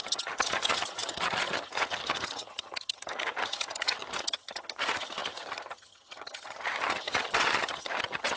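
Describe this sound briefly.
Water from a garden hose spray gun jetting against a motorhome's bodywork.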